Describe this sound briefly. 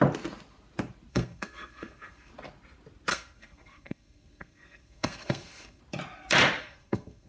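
Cardboard toy box with a clear plastic window being handled and tilted on a table: scattered knocks and taps.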